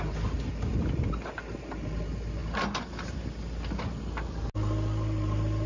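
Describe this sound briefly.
Diesel engines of a JCB 3DX backhoe loader and a tractor running steadily as the backhoe loads mud, with a few short sharp knocks.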